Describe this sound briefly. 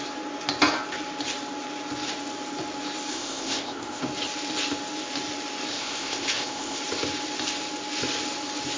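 Black plastic spatula scraping and tossing fried rice around a Nuwave induction wok at 470°F, in scattered scrapes and taps over the rice's steady sizzle.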